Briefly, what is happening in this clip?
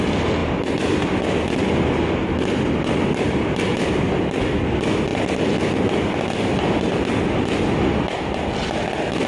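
Fireworks going off without a break: a dense, steady stream of pops and crackles with many small bangs, no pause anywhere.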